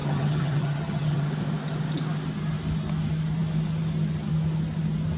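Steady low drone of an engine running, holding an even pitch throughout, over a haze of outdoor background noise.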